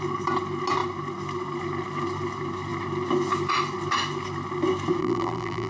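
Spatula knocking against a frying pan while stirring a stir-fry of shrimp, squid and vegetables. There are a few sharp knocks, the loudest a little over halfway through, over a steady hum.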